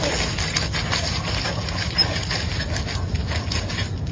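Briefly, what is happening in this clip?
A dog digging in soft, wet dirt with its front paws: rapid scraping strokes and loose dirt pattering down, over a steady low rumble.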